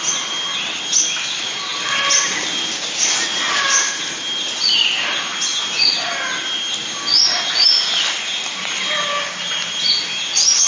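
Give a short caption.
Wild birds chirping with many short, repeated calls, over a steady high-pitched hiss or whine in the background.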